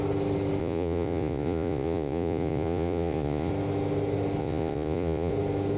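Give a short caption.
Haas TM-1P CNC toolroom mill running its program, the spindle driving a small end mill through a slot: a steady machine hum with a constant high whine above it.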